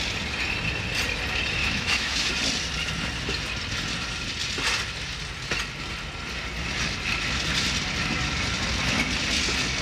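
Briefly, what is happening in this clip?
Coaches rolling on the rails with wheel and rail noise. After a short break, a Class 37 diesel locomotive's English Electric V12 engine working hard at the head of the train, heard from an open coach window, with wheels clicking over the rail joints.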